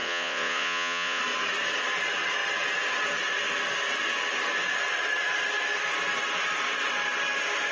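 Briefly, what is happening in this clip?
Toilet flushing: a rush of water starts suddenly and keeps going steadily.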